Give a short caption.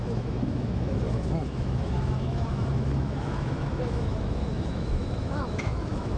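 Busy street ambience: a steady low engine hum from traffic, with the chatter of a crowd of people around it.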